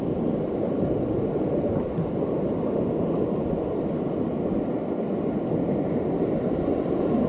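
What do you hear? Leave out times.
Whitewater rapids rushing and churning around an inflatable raft, a steady loud rush of water.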